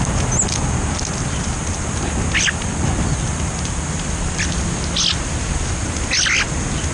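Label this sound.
starling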